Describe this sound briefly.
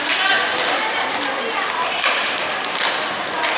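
Live inline hockey play: sharp clacks of sticks and the hard puck on the rink floor, over voices of players and spectators.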